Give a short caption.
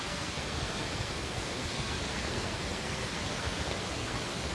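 Steady rush of a tall waterfall in high flow, swollen by winter rain, with the creek running at full force below it.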